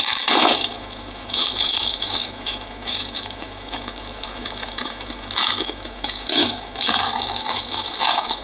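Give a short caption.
Black plastic mailer bag being cut with scissors and torn open by hand, its plastic crinkling on and off, with a few sharp clicks.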